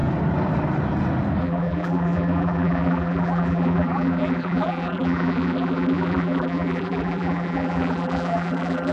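A pack of IMCA Hobby Stock dirt-track race cars running together in a steady, loud engine drone as the field takes the green flag. The engine note rises slightly through the second half as the cars get on the throttle.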